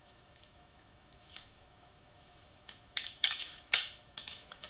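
Cardstock pieces being handled and pressed together on a cutting mat: a few short, light clicks and paper rustles, most of them bunched about three to four seconds in.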